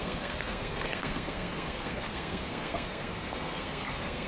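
Steady outdoor hiss with a few scattered sharp ticks, about a second in and again near the end.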